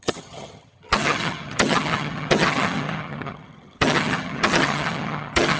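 Japanese matchlock muskets firing black-powder shots one after another: a short sharp crack near the start, then six shots at uneven intervals, each trailing off in a long echo.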